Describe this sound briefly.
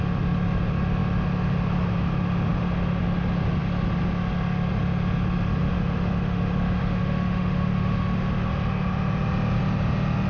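Ducati Streetfighter V2's 955 cc L-twin engine running steadily under way, its pitch drifting only slightly up and down, with no sharp revs or pauses.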